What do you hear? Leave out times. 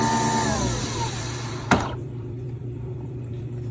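Nespresso Vertuo coffee machine brewing.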